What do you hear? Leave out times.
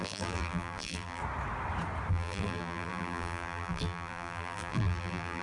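Stunt scooter wheels rolling on the skatepark ramp and ground.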